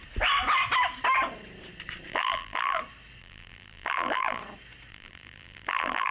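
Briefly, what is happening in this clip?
A 21-week-old Yorkshire terrier puppy barking repeatedly in high-pitched runs of two to five quick barks.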